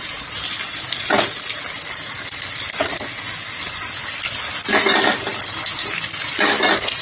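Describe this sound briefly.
Whole potatoes deep-frying in hot oil in a kadhai: a steady, high, crackling sizzle that grows as more potatoes go in. Several sudden knocks or splashes are heard as they are added.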